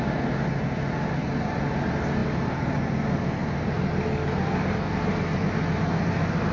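Railway station background noise: a steady low rumble with a faint hum.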